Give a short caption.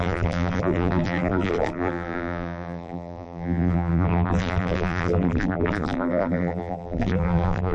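Scuba breathing heard underwater.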